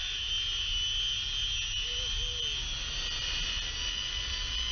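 Zip-line trolley pulleys running along the steel cable at speed, a steady high-pitched whine, with wind rumbling on the microphone.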